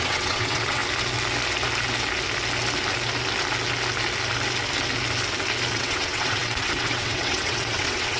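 Shrimp frying in olive oil and marinade in a nonstick skillet: a steady, even sizzle with the pan liquid bubbling, over a faint low hum.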